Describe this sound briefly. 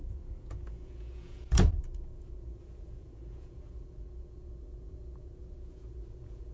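Wooden closet doors knocking as they are handled and shut: three short knocks.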